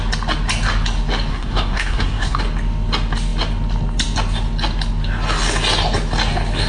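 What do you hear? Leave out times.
Close-up eating sounds of bamboo shoots: many small bites, chewing clicks and wet mouth noises, with a few longer tearing sounds as fibrous strips are peeled off a shoot by hand. A steady low hum runs underneath.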